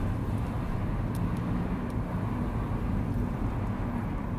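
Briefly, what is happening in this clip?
Inside an Opel Astra coupé pulling away from a standstill.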